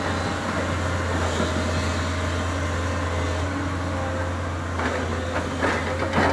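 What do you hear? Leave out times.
Crawler excavator's diesel engine running steadily under load as it digs and loads a dump truck, with a pitched whine that shifts now and then.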